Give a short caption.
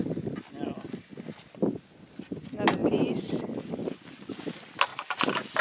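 Knocks and scrapes of lumber and a handsaw being worked on wooden rafters.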